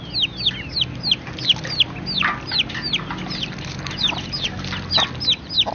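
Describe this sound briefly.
A group of ducklings peeping continuously.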